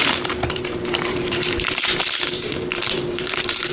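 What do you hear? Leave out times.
Foil Pokémon booster pack wrappers being torn open and crinkled by hand, in repeated bursts with short pauses between as one pack after another is opened. A faint steady hum runs underneath.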